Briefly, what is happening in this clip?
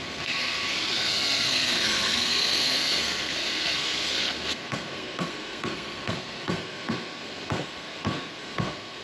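Cordless drill boring through the wooden bridge deck boards, its motor speed rising and falling under load and stopping and starting several times.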